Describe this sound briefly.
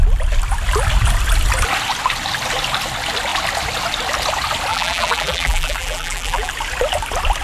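Stream water running and trickling.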